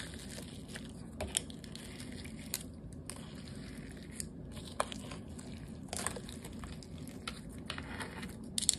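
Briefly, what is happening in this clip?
Slime being stirred and folded with a plastic spoon in a clear plastic bowl, giving scattered sticky clicks and crackles.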